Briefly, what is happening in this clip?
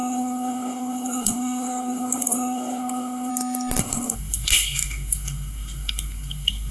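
Scattered small metallic clicks and snaps as the nickel connecting strips are pried off cylindrical lithium-ion laptop battery cells with a hobby knife.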